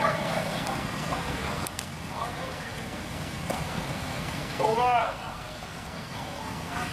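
Coaches and players calling and shouting across a practice field, with a loud drawn-out shout of "hold on" about four and a half seconds in, over a steady low background rumble.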